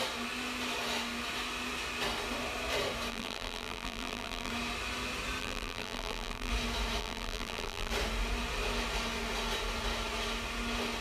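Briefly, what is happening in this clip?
Countertop blender running steadily with its motor humming, pureeing a thick, creamy sauce in its jar.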